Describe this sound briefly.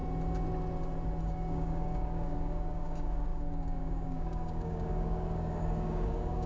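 Cat skid steer's diesel engine running steadily under load, heard from inside the cab, with a hydraulic whine that rises and falls in pitch as the grader blade is worked.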